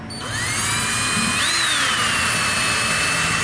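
Ridgid cordless drill driving a wood screw through a hold-down board. The motor whine starts about a third of a second in and rises as it spins up, briefly jumps higher near the middle, then runs steady.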